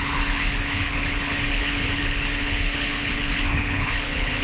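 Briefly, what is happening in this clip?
Dirt bike engine running at steady road speed, heard from on the bike, with wind rushing across the microphone. The engine note holds steady, stepping slightly up or down in pitch a few times.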